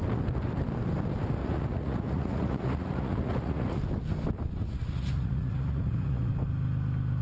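A car engine running under heavy rushing noise, then holding a steady drone from about four and a half seconds in. The sound cuts off abruptly near the end.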